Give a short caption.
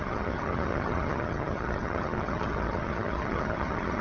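Riding noise from a Lyric Graffiti electric bike in motion: wind buffeting the handlebar-mounted microphone and tyres rolling on asphalt, with a steady low hum underneath.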